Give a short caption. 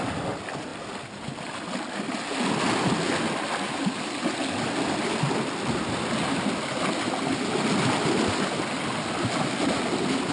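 Small ocean waves lapping and splashing against shoreline rocks.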